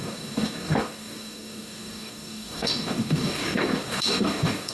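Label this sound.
dog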